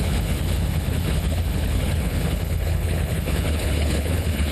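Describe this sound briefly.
Can-Am Outlander 1000 ATV's V-twin engine running steadily as the quad rolls slowly along a gravel trail, a constant low rumble.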